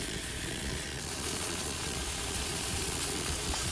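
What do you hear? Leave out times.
Tomahawk steak sizzling on a hot ridged cast-iron grill pan.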